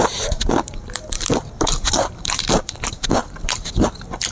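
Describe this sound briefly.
Close-miked eating of river snail curry: chewing with many irregular sharp crunches and clicks.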